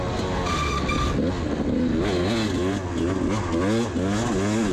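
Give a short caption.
Dirt bike engine heard from on the bike as it is ridden, revving up and down continually with the throttle.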